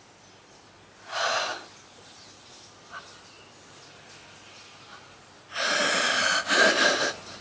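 A person's sharp breaths: one short breath about a second in, then two louder gasping breaths near the end.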